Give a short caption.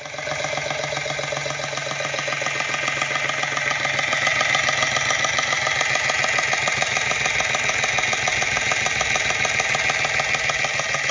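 Antique Georges Carette model 2317 vertical toy steam engine running under steam, with a fast, even chuffing rhythm.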